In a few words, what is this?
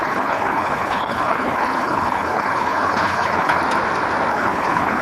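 traffic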